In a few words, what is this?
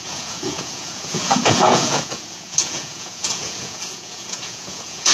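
paper towel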